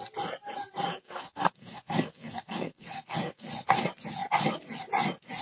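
Stone roller worked rapidly back and forth over a pitted stone grinding slab (shil-nora), grinding cumin seeds and dried red chillies into paste, about four strokes a second.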